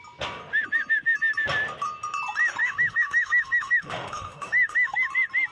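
A herd of goats running out of the pen, their bells jangling, while a bird calls in quick runs of repeated rising-and-falling chirps, about five a second.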